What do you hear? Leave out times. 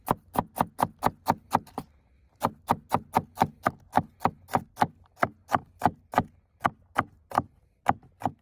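Kitchen knife chopping green peppers on a wooden cutting board.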